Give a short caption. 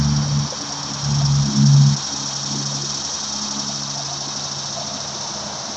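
Steady high-pitched chorus of insects in the trees throughout.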